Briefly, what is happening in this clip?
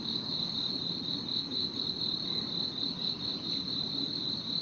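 Insects trilling without a break: one high, fast-pulsing trill holds steady throughout, over a low, even background rumble.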